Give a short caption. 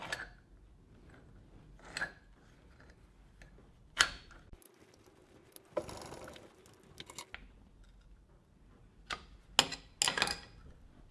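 Steel workholding parts clinking and clunking on a milling machine's cast-iron table as low-profile clamps and a steel plate are set in place.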